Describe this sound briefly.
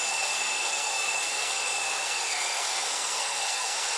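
Milwaukee Portaband portable band saw cutting through rusty steel stock with a bi-metal blade: a loud, steady motor whine with the hiss of the blade in the metal.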